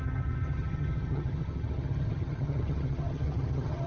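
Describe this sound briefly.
Honda CB150X motorcycle's single-cylinder engine running under way, a steady low drone mixed with wind rumble on the microphone.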